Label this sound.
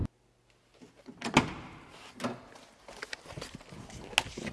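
car interior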